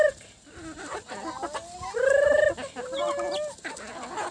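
Free-range chickens clucking around scattered feed, with a loud squawk at the start and another about two seconds in.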